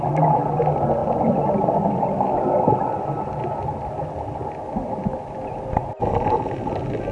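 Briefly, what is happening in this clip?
Scuba divers' exhaled bubbles gurgling and rushing, heard underwater through a camera housing, muffled.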